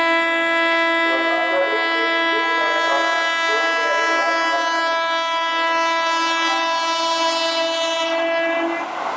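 Indian Railways WAP-4E electric locomotive's horn sounding one long, steady blast of about nine seconds as the express approaches at speed, then cutting off. The rushing rattle of the train passing at speed takes over near the end.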